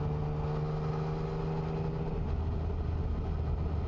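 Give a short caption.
Yamaha XSR900's inline three-cylinder engine running on the move, its note rising gently and stepping down and back up several times, over steady road and wind noise.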